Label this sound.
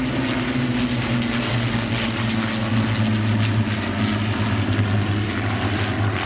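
propeller aircraft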